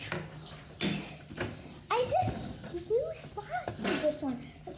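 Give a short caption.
A child's voice speaking or vocalising in short bursts.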